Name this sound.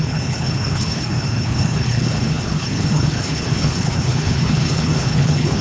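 vehicle engine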